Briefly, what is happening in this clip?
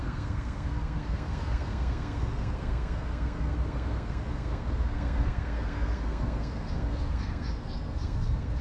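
Steady outdoor street ambience: a continuous low rumble with a faint steady hum, and scattered voices of passers-by in the background.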